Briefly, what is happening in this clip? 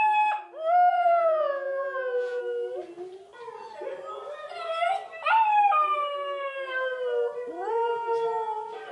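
Huskies howling: a run of long howls, each starting high and sliding slowly down in pitch, with more than one voice overlapping.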